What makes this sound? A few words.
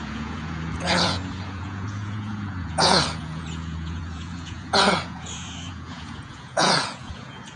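breathing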